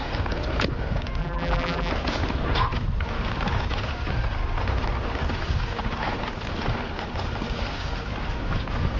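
Mountain bike riding down a rough dirt trail, heard through an action camera. Wind buffets the microphone with a steady rumble, over tyres on dirt and stones and frequent clicks and knocks from the bike.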